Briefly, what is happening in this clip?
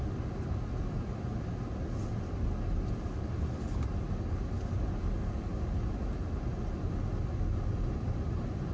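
Steady low rumble of a car driving along, with road and tyre noise.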